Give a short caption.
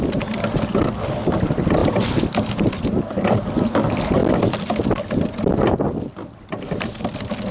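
A single racing scull being rowed, heard from on board: the rush of water along the hull, with a knock from the oars and gear at each stroke.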